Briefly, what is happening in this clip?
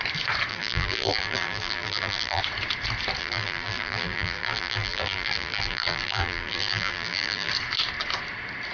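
Silicone spatula stirring and folding thick hot process soap batter in a crock-pot insert.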